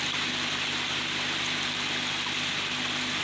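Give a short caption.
Small tabletop terrarium waterfall: water trickling steadily down a channel of moss-covered stones into a shallow pool, with a faint steady low hum underneath.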